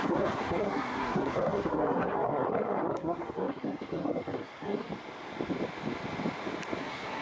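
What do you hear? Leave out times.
Fire engines' diesel engines running as a MAN TG fire engine moves off and drives along the street, mixed with passing road traffic.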